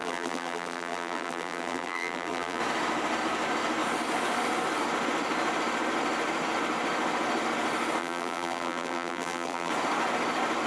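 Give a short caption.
GO Transit bilevel commuter train standing at the platform, its machinery giving a steady mechanical drone with a hum of several steady tones.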